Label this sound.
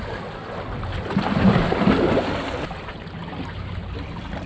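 sea waves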